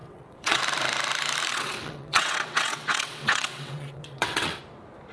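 Cordless drill driving a screw up through a plywood sled base into a wooden fence: one longer run, then a string of short blips, and a last short run about four and a half seconds in.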